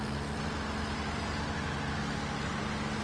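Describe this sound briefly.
Large diesel engine of heavy equipment running steadily and loudly close by.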